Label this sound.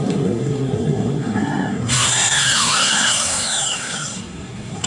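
drill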